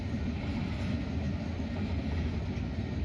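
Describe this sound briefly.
Freight wagons of a mixed freight train rolling past over a level crossing.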